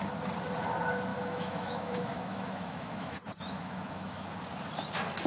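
Two quick high chirps from a finch, close together about three and a half seconds in, over a faint steady hum.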